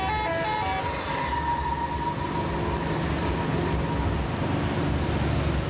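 Engine rumble and road noise heard inside a moving bus on a highway. It opens with a quick run of high pitched notes, several short notes stepping up and down in about a second, and then a steady high tone.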